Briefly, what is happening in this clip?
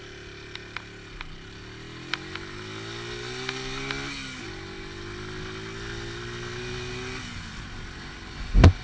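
AJS Tempest Scrambler 125's single-cylinder engine running under way.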